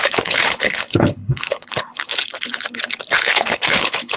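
Foil trading-card pack wrapper crinkling and tearing as it is opened by hand, in a run of sharp irregular crackles.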